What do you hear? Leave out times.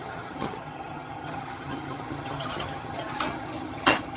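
Bakery machinery humming steadily.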